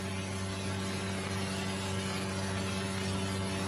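Steady electrical mains hum with background hiss, the noise floor of the soundtrack, unchanging throughout.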